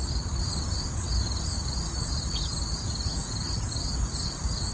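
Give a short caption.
Crickets calling: a steady high trill with a regular, rapid pulsing chirp just below it, over a low steady rumble.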